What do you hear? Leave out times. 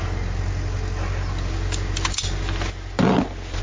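Hand wire strippers clicking as they clamp and strip the insulation off wire ends: a few sharp snaps.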